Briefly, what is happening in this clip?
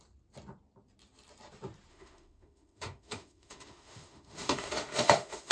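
Rustling and knocking of a cardboard shipping box and the things inside it as they are handled.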